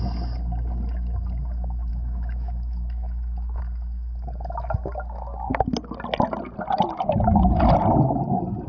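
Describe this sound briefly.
Underwater sound of a diver breathing through a scuba regulator.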